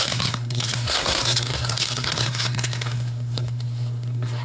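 Foil Pokémon booster pack wrapper being torn open and crinkled by hand, dense crackly rustling for about three seconds, then lighter rustling, over a steady low hum.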